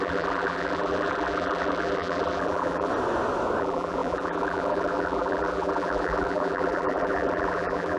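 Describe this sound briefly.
Steady rushing roar of a tall waterfall, Kynrem Falls.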